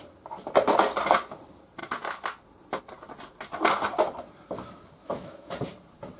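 Small metal parts and tools handled at a workbench: irregular clinks, rattles and scrapes, loudest about a second in and again about four seconds in.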